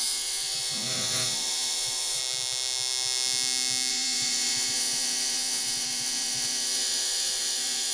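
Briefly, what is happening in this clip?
Custom Eikon two-coil tattoo machine set up as a liner, running with a steady electric buzz as its electromagnets snap the armature bar against the contact screw.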